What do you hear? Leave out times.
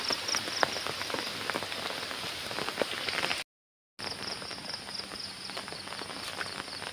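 Rain falling steadily, an even hiss with scattered drop ticks.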